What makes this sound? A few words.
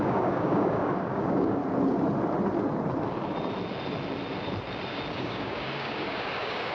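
rumble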